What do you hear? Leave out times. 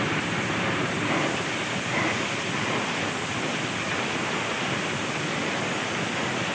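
Engine-driven compost shredder running under load, with a loud steady noise as leafy branches are fed in and chopped, the shredded material spraying out of the outlet chute.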